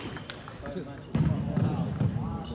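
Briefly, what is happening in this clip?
Table tennis rally: the celluloid-type ball clicking sharply off bats and table.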